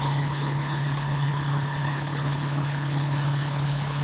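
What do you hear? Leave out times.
Oliver 1950 tractor's Detroit Diesel two-stroke engine running at a steady speed, growing gradually louder as the tractor draws near.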